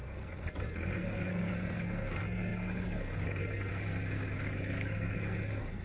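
Farm tractor's diesel engine running, picking up revs about half a second in and holding a steady loaded drone as its hydraulics tip up the loaded soil trolley.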